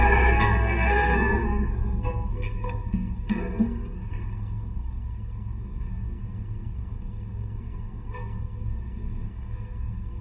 Vyžuonos, Lithuania, water tower
contact microphones on a lightning rod of abandoned watertower
Utenos apskritis, Lietuva